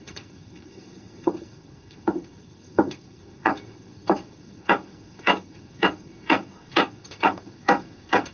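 Soft hammer tapping lightly on a milling machine's cutter holder to nudge the cutter a micron or so at a time, a fine adjustment of the cutter's position. About fourteen short taps begin about a second in, coming quicker and getting louder toward the end.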